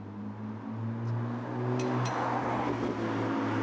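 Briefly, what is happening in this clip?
Exhaust of a BMW E93 328i's N52 straight-six, with resonator and muffler deleted, driving past.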